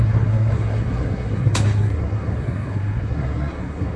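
Low, steady rumble of a motor vehicle engine running, fading near the end, with one sharp click a little under two seconds in.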